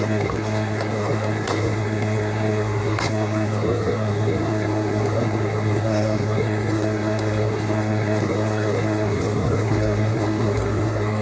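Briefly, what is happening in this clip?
Steady hum of a battery-powered jobsite fan running.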